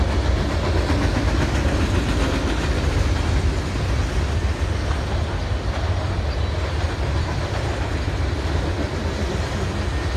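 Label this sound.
freight train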